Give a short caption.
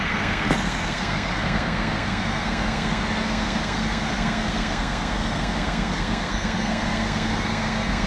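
WAG-9HC electric locomotive standing with its auxiliary machinery running.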